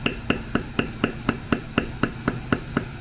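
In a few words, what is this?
leather stamp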